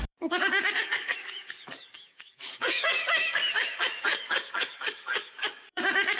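A person laughing in fits of quick, breathy pulses, starting just under half a second in after a sudden cut and going on in two long runs, with short pitched vocal sounds near the end.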